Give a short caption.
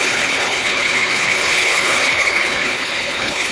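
Hose-fed gas torch burning with a steady hiss as its flame heats the soldered joints of a brass shower valve body and its copper pipes, to free the old valve.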